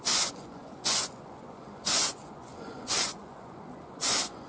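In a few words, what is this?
spray can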